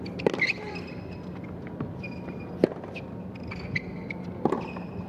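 Tennis rally on a hard court: sharp racket-on-ball hits about once a second, starting with the serve, with brief high squeaks between shots.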